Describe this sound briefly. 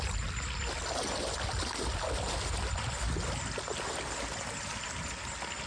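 Floodwater draining down a small street drain hole, a steady trickling and gurgling.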